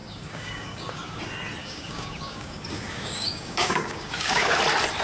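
Water sloshing and splashing as hands work a floor cloth in a plastic bucket of water, starting with a light knock about three and a half seconds in. Faint bird chirps before it.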